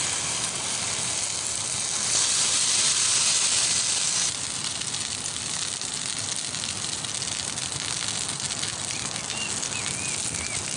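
Beef burger patties sizzling in a hot metal frying pan over a campfire, a steady hiss that is louder right at the start and again for about two seconds from around two seconds in.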